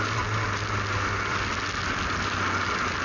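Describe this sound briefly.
Formula RP1 single-seater race car's engine running steadily at speed on track, heard from the open cockpit, with its pitch shifting slightly as the revs change.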